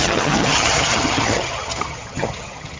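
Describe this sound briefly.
Water splashing and sloshing around dogs wading in a pond or creek.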